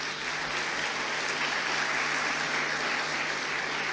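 Audience applauding: steady clapping that builds up in the first moment and then holds.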